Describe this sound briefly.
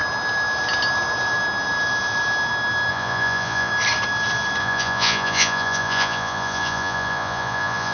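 Sky-Watcher EQ6-R Pro equatorial mount's motors slewing the telescope: a steady high-pitched hum.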